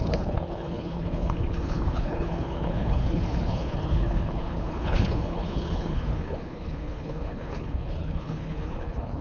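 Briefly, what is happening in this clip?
Boat motor running steadily with a droning hum.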